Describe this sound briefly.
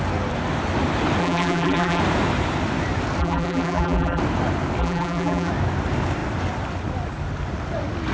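Ocean waves breaking and washing over a rocky shoreline.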